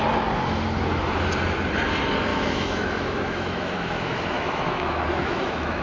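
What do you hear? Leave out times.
Steady low rumble and hiss of outdoor background noise.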